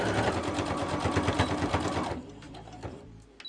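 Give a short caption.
Domestic electric sewing machine stitching a straight seam through layered cotton fabric.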